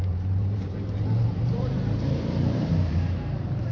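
A car engine idling with a steady low rumble, swelling briefly a little over two seconds in.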